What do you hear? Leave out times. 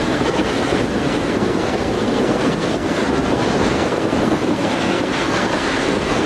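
Steady rushing road and wind noise of a car driving at highway speed: tyres on the pavement and air rushing past, even and unchanging throughout.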